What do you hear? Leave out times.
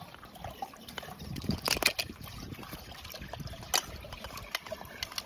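Water trickling.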